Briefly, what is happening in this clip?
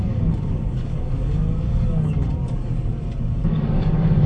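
Volvo L60H wheel loader's diesel engine working steadily as its V-plow pushes through deep snow drifts, with whines that rise and fall in pitch.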